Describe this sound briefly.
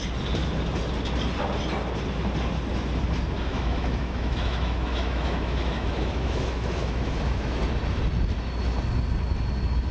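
Freight train of boxcars rolling past close by: a steady rumble of wheels on rail with clicking over the rail joints.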